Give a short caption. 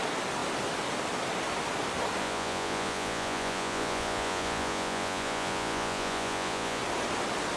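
Steady, even rushing roar of a waterfall, with no change in level.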